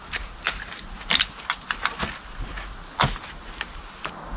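Hand-held snap-setting press and metal snap fasteners clicking as snaps are set in a canvas cover: a string of irregular sharp clicks, the loudest a little over two and a half seconds in.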